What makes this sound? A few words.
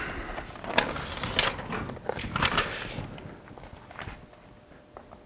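flashing tape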